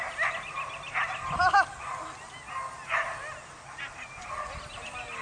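Dogs yipping and barking in short repeated calls, with the loudest run of high, rising yelps just under two seconds in.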